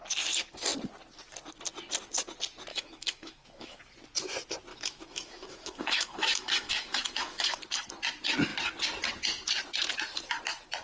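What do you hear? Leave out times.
Close-up sounds of handling and eating food: many sharp clicks, crunches and tearing sounds in clusters with short pauses between them.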